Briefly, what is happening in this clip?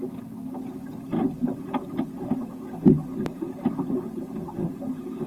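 Water lapping and slapping against the hull of a small sharpie sailboat under sail, in irregular short splashes.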